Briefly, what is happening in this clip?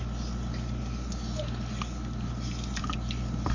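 Wooden spoon stirring thick tomato sauce with hog maw in a stainless steel Instant Pot insert: faint squishing.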